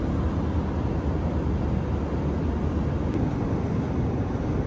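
Steady, deep cabin noise of an Airbus A321-211 in flight, from its engines and the airflow over the fuselage.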